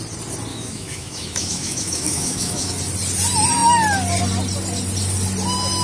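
Two drawn-out meows about two seconds apart, each rising and then falling in pitch, over a low steady hum.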